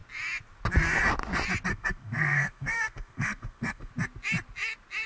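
Haydel's H2 Cajun Cutter acrylic double-reed mallard duck call blown as a series of hen-mallard quacks: a few longer drawn-out quacks, then a run of short quacks about two or three a second.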